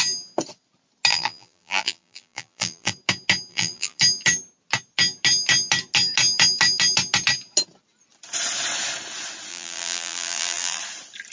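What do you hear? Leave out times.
Hammer tapping an iron cutter blade into its wooden handle.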